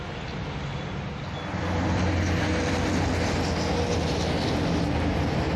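A large engine running with a steady low rumble, growing louder about two seconds in and then holding.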